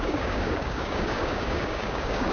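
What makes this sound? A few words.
waves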